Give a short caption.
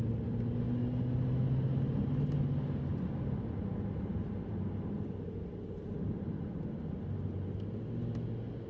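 Audi A8 driving at night, heard from inside the cabin: a steady low rumble of engine and tyres on the road.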